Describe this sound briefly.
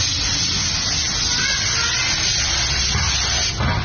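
Gravity-feed spray gun hissing steadily as compressed air atomises base-coat paint onto a car bumper.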